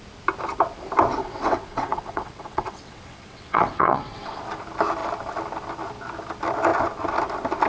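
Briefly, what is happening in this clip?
Handling noise from hands working inside an open transceiver chassis: clicks, knocks and rubbing as wiring and parts are pushed back into place.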